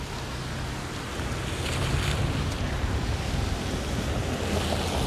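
Wind buffeting the microphone with a steady low rumble, over the hiss of car tyres passing on a wet, slushy road. It gets louder about two seconds in.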